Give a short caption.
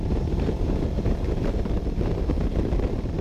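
Steady engine drone and road noise of a vehicle travelling at highway speed, with no change in pace.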